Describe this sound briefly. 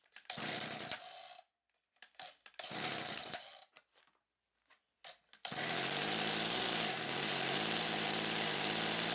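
Kawasaki TF24 two-stroke brush-cutter engine, freshly fitted with a new carburettor, catching in several short bursts that die out.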